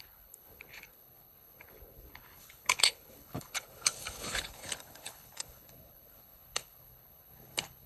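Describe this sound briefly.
Small die-cast metal and plastic toy cars being handled and knocked together: scattered light clicks and clinks.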